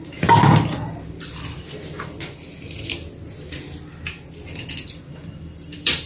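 Gondhoraj lemon wedges squeezed by hand over a plate: faint squishing and small clicks of juice and peel, with a sharp knock about half a second in and a shorter one near the end.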